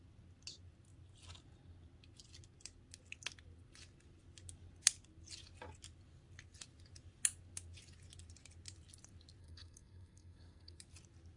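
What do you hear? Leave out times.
Clear blue slime being stretched, squeezed and folded by hand, giving scattered faint sticky clicks and small pops.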